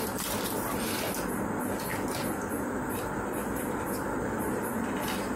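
Small parts being handled on a workbench: a few light clicks, then a sharper knock near the end as a circuit board is set down among the tools, over steady low background noise.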